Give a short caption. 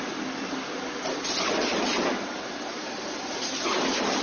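Corrugated paperboard partition machine running: a steady hum.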